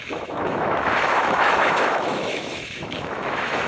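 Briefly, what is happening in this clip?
Telemark skis hissing and scraping through snow in a series of turns, each turn a swelling rush, with wind buffeting the helmet-camera microphone.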